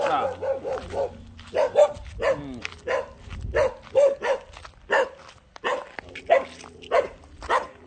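A dog barking over and over, about a dozen short barks spaced roughly half a second to a second apart.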